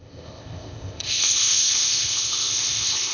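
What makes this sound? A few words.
water tap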